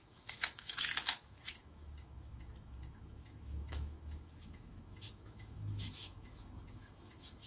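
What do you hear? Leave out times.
Clear sticky tape pulled off the roll and torn in several short ripping bursts.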